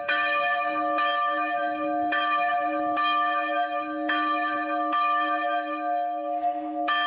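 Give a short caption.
Large bronze church bell swinging and ringing, heard close up from inside the belfry.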